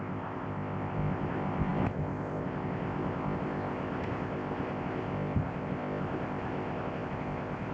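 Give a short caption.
Steady rush of interstate highway traffic mixed with wind on the microphone.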